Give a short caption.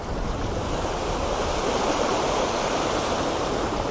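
Sea waves washing and breaking against shore rocks, with strong wind buffeting the microphone in gusts. A few brief, sharp clicks sound through it.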